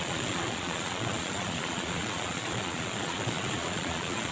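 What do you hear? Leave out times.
Batu Santek waterfall pouring into its rocky plunge pool: a steady, even rush of falling water.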